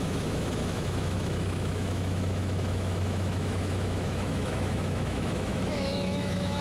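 Propeller aircraft engine running at a steady drone, heard from inside the plane's cabin as it rolls along the runway. A voice joins faintly near the end.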